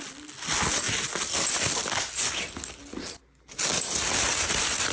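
A thin plastic bag crinkling and crackling in quick, irregular handfuls as it is handled near a Wheaten terrier. The sound cuts out briefly about three and a half seconds in.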